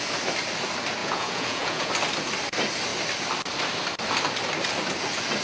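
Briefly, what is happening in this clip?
Automated syringe assembly machinery running: a steady, dense mechanical clatter made of many small rapid clicks and rattles.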